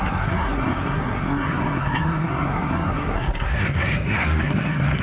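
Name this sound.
engine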